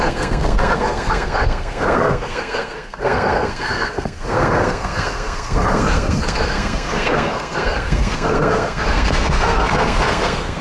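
Downhill mountain bike rolling over a muddy trail, the bike rattling over the rough ground, with wind on the microphone and the rider's hard breathing in swells about once a second.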